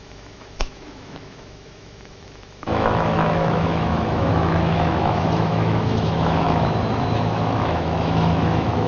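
A single sharp click about half a second in. Then, starting abruptly about two and a half seconds in, the steady hum of a Goodyear blimp's propeller engines running overhead.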